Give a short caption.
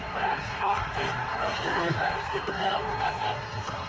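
Basketball game sounds in a large echoing gym: a basketball bouncing on the hardwood court, sneakers squeaking, and indistinct shouts and chatter from players and spectators.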